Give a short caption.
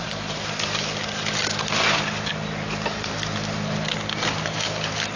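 Fresh green leaves rustling and crinkling in the hands as they are stacked and rolled into a tight bundle, with irregular sharp crackles and snaps.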